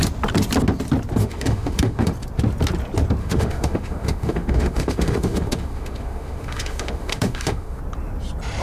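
Gear being handled in a small plastic boat: a quick, irregular run of clicks and knocks for about six seconds, then only a few scattered ones.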